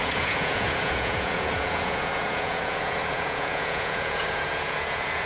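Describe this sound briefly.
Heavy diesel engines of a MAN truck and a tractor working under load to get the truck and its loaded forage trailer out of mud.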